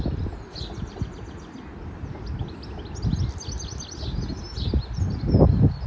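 Small birds chirping and twittering in quick high runs, over irregular low gusts of wind buffeting the microphone, the strongest gust about five and a half seconds in.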